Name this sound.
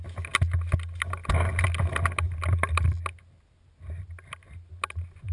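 paintball marker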